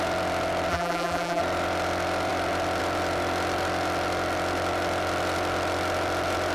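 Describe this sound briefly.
RPS Hawk 250's single-cylinder four-stroke engine running at a steady, unchanging speed through its de-catted CRF230 exhaust, heard at the handlebars under a steady rush of wind.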